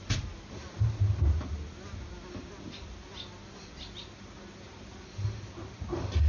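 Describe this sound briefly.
Soft handling sounds as a plush toy pony's mane and plaiting bands are handled on a counter: a few light clicks.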